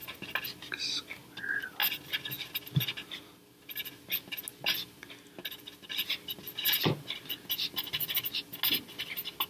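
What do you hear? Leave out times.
Pencil writing on lined paper: faint, quick scratching strokes of the lead.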